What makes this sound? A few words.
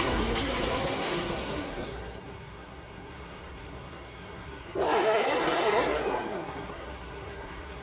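train horn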